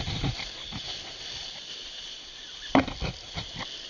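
Surf breaking and sloshing against jetty rocks, with two bursts of heavy thuds and splashes, one at the start and one about three seconds in.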